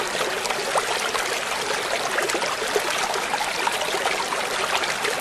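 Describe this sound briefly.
A steady rushing sound of running water like a stream, unchanging, with almost nothing in the low end.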